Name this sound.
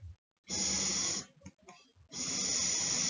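woman's voice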